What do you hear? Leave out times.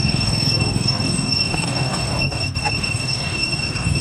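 Forest ambience: insects keeping up a steady high-pitched drone at a few fixed pitches over a low hum.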